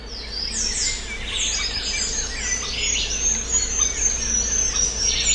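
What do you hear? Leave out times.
Many birds singing and calling at once.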